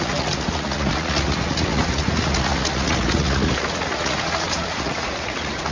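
Steady patter of water drops, like rain on a surface, over a continuous low rumble.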